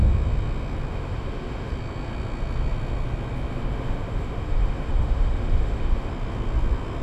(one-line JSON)
{"title": "N Tejon St, Colorado Springs, CO, USA - Outdoor Patio of Wooglins Deli", "date": "2018-03-10 16:36:00", "description": "Recorded in the patio area of Wooglin's Deli on a slightly windy day. The mechanical buzz of appliances, a car starting, and light traffic can be heard.", "latitude": "38.85", "longitude": "-104.82", "altitude": "1844", "timezone": "America/Denver"}